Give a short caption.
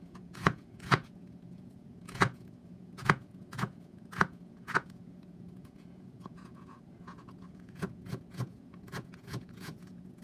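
Kitchen knife chopping an onion finely on a plastic cutting board: irregular sharp taps of the blade on the board, in quick runs with short pauses, over a faint steady hum.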